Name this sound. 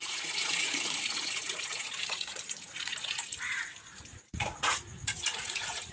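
hand pump water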